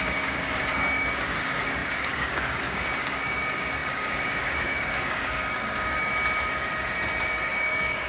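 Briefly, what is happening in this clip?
Several model train locomotives running around a layout: a steady rolling clatter of metal wheels on track under a thin, steady high-pitched whine from their small electric motors.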